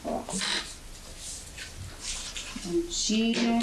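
Brief wordless vocal sounds from a woman: a short hum just after the start and a longer held, pitched vocal sound near the end, with faint paper handling between them.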